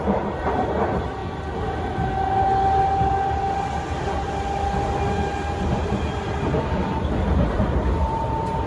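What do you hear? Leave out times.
Kawasaki C151 metro train heard from inside the car while running at speed: wheel and rail rumble under the whine of its GTO traction inverter, a set of steady tones that come and go and step in pitch now and then.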